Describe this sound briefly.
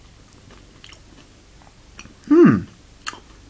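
A person chewing and crunching a candy-shelled dark chocolate M&M, with a few sharp crunchy clicks.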